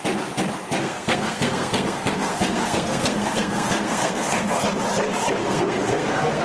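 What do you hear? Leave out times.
Exhaust beats of the LMS Black 5 two-cylinder 4-6-0 steam locomotive 45379 as it pulls away with a train.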